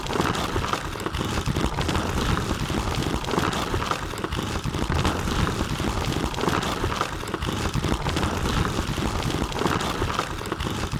Sound effects > Natural elements and explosions
rock fall avalanche movement sound 01082026
sounds of rock, brick, stone or debris avalanche falling sounds. inspired by fate stay night heavens feel lost butterfly berserker vs saber alter and lion king 1/2 movie when timon destroyed the tunnels to make a sky light.